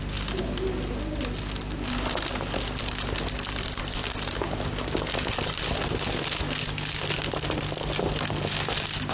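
Dry rice straw crackling and rustling as it is lit and catches fire. The small irregular crackles are sparse at first and come thicker after a couple of seconds.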